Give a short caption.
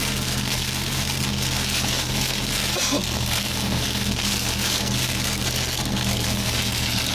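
Heavy rain pattering on a moving car's windshield and roof, heard from inside the car over a steady low hum from the vehicle.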